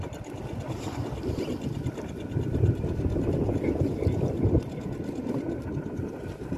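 Fishing boat's engine running steadily with a rapid, even beat.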